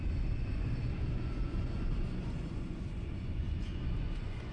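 Interior of a crowded Porto Metro light-rail car under way: a steady low rumble of the train running, with a faint high whine over it and passengers' voices faintly in the background.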